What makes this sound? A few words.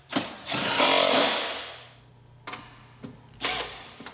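impact wrench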